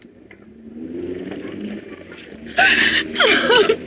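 A woman crying, breaking into two loud sobs in quick succession near the end after a quieter stretch.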